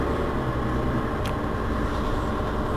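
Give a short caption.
Mercedes-Benz Citaro city bus engine idling at a standstill with a steady low hum.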